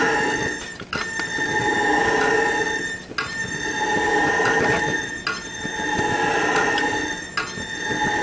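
Rhythmic metallic squeal from the steel pipe being turned for roll welding. The tones swell and fade in a cycle of about two seconds, with a sharp click at each turn, four times in all.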